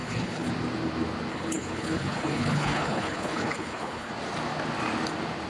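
Steady low rumble with a hum in it, like distant traffic, swelling slightly about halfway through, with scattered faint small clicks.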